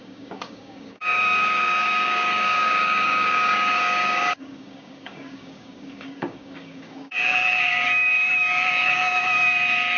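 Electric polisher buffing car paint, a steady high whine with several fixed tones, in two spells of about three seconds each that start and stop abruptly. Between them there is a quieter low hum with a few clicks.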